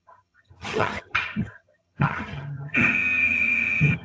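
Interval timer's buzzer sounding one steady tone for about a second near the end, marking the end of the 20-second work period and the start of the 10-second rest. Before it come short, sharp breaths and a grunt from people exercising.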